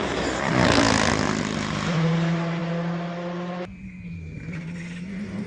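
A rally car passing close at speed: a loud rush of engine and tyre noise about a second in, then its engine note held steady as it pulls away. Near two-thirds through, the sound cuts abruptly to a second rally car, a Škoda Fabia, its engine growing louder as it approaches.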